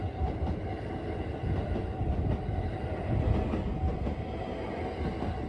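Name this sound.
train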